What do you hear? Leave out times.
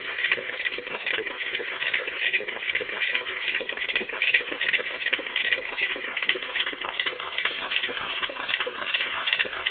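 Homemade paint-can Stirling engine running, its wire crank (made from the paint-can handle) and coat-hanger con rods giving a light, quick, even clicking on every turn.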